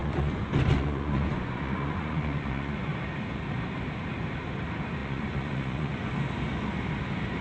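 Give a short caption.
Steady road and engine noise heard inside a car's cabin while driving along a highway.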